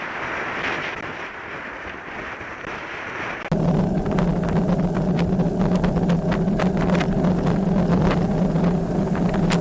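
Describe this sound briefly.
Wind and road noise on a moving bicycle camera.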